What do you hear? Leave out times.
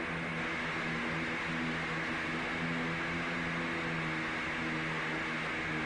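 A quadcopter's motors and propellers in flight, heard from its onboard camera: a loud, steady rushing of prop wash and wind over a buzzing motor hum.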